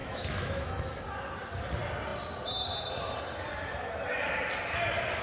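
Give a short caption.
Basketball game in a large echoing gym: a ball bouncing on the hardwood court and short high sneaker squeaks, under steady background chatter of players' and spectators' voices.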